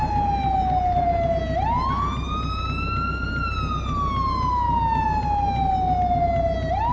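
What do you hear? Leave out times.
American fire truck siren on its wail setting.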